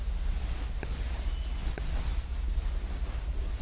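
Pen strokes rubbing across the surface of the writing board, with two short taps about one and two seconds in, over a steady hiss and low hum.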